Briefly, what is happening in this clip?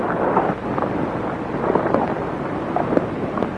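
Steady hiss and rumble of an old film soundtrack, with scattered irregular knocks and thuds.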